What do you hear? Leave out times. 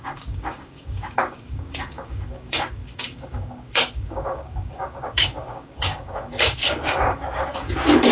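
Small screwdriver clicking and tapping on the terminal screws of a plastic relay socket as wires are fastened, a string of sharp clicks.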